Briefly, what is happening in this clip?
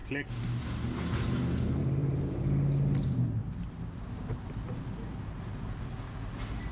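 Plastic door-panel clips clicking as a car's interior door trim panel is pressed back onto the door, with sharp clicks scattered through. Under them, a car engine runs in two long stretches.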